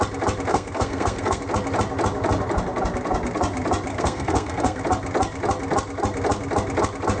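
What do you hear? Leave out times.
Lanz Bulldog 35 PK's single-cylinder two-stroke hot-bulb engine idling with an even, rapid beat. It has just been restarted after standing unused for many years.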